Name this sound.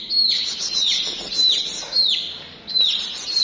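chick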